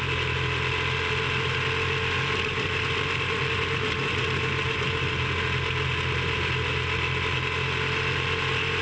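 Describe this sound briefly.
Small open-cockpit race car's engine running hard and steady, recorded onboard close to the engine, its pitch holding nearly constant with only slight rises and dips.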